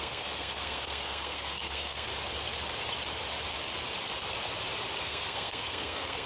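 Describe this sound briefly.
Steady rain falling on a hard surface: a continuous even hiss with scattered sharper drop ticks.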